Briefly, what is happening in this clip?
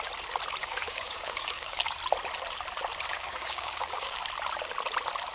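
Shallow rocky stream trickling and splashing over stones: a steady, light-toned rush of water with many tiny splashes and drips through it.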